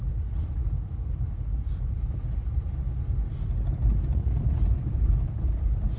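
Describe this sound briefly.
Car driving slowly on an unpaved dirt road, heard from inside the cabin: a steady low rumble of engine and tyres, with a few faint ticks scattered through it.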